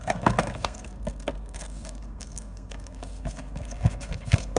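Clear plastic wrapping on a wall clock crinkling and rustling as the clock is handled and turned over, with small taps and knocks in among it.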